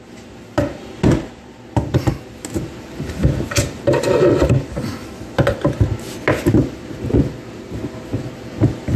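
Steel mainshaft and its gears of a Tremec TR3550 transmission knocking and clinking against the case and the countershaft gears as the shaft is lowered and settled into place: a run of irregular metallic clunks and taps, some ringing briefly.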